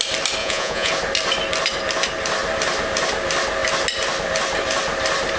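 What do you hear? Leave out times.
Hand hammer striking a hot steel leaf blank held with tongs on a forming block, shaping its veins: sharp metal blows at irregular intervals over a steady two-tone workshop machine hum.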